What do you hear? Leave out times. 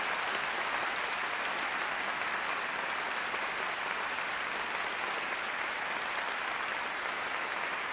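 Audience applauding.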